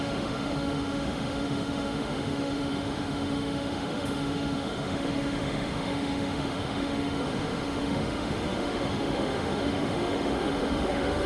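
Bombardier TRAXX class 186 electric locomotive hauling the Fyra train slowly into the station, giving a steady electrical hum with a held low tone and fainter high whines.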